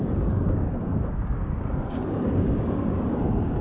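Wind buffeting an action camera's microphone, a steady rumble with a few faint ticks.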